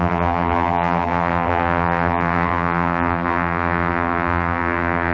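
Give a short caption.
Airbus A321neo jet airliner on final approach with landing gear down, its engines and airframe making a steady rushing roar.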